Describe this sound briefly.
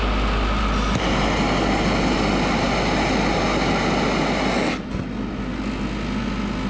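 Gas soldering torch burning with a steady rushing hiss while a copper pipe joint is heated and soldered. The hiss thins out and comes back several times as the flame is worked on and off the joint.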